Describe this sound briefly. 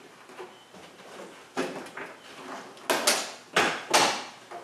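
Plastic front bumper cover of a 2016 Toyota RAV4 being pushed and knocked into place by hand.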